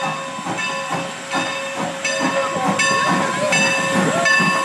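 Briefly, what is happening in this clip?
Steam locomotive hauling a passenger train slowly into a station.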